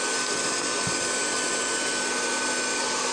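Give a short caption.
Techspan Rion hot air plastic-welding tool running steadily, a constant rush of blown air with a thin steady whine and a low hum beneath it, swelling slightly a couple of times.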